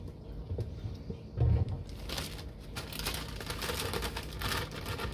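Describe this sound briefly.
Package rustling and light knocks as dry yellow cake mix is tipped into the bowl.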